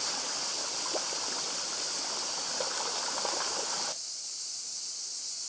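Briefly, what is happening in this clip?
Shallow stream running over rocks, a steady rush of water, under a constant high buzz of summer insects.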